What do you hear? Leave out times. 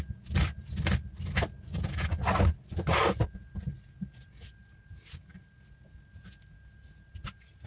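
Kitchen knife slicing an orange on a plastic cutting board.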